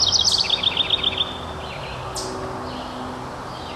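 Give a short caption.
Wild birds singing.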